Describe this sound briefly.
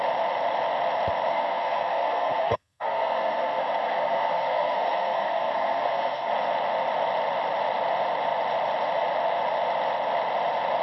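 Steady, even hiss like radio static.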